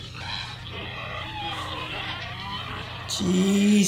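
A girl's voice in a horror film growling and grunting, rough and wavering. Near the end a much louder vocal sound cuts in, held on one steady pitch for under a second.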